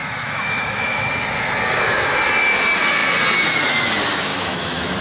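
Jet airliner taking off at full thrust and passing low overhead. The engine noise is loud and steady and grows louder as the aircraft comes over.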